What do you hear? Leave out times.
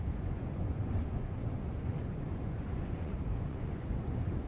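Wind buffeting the microphone: a steady, gusty low rumble of noise with no distinct engine note.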